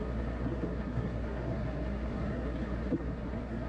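A 1995 Gib'Sea 472 sailing yacht's inboard diesel engine running steadily under way: a steady low drone with a thin steady tone above it.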